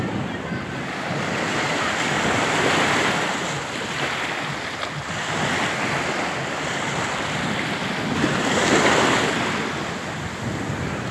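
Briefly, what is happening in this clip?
Small sea waves breaking and washing up the shore.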